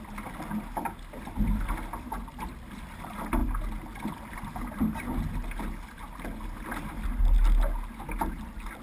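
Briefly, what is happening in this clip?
Paddle strokes and water lapping and splashing against the hull of a six-person outrigger canoe under way.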